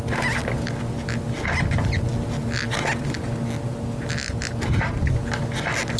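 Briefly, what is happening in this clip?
Marker pen scratching and squeaking in short, irregular strokes across the shell of a bowling ball as a line is drawn around its track. The ball is turned by hand between strokes, and a faint steady hum sits underneath.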